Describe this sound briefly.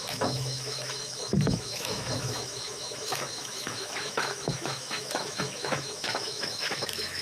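Night insects trilling steadily in a fast, even pulse.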